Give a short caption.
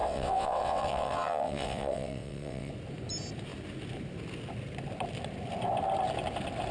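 Bicycle ridden over a rough, rocky dirt trail: continuous rattling, knocking and scraping from the jolts of the bike and its mounted camera.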